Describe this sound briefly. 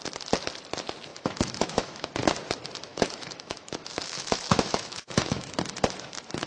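Fireworks and firecrackers going off in quick succession, many sharp bangs and pops one after another.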